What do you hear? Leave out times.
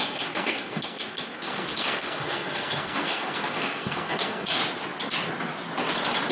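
Hailstones pelting the house's windows and roof: a dense, irregular clatter of sharp hits over a steady hiss, with a few louder strikes, heard through the glass.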